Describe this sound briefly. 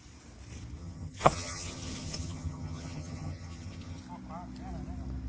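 Sugarcane leaves rustling and scraping against the phone and body as someone pushes through a cane patch, in irregular bursts.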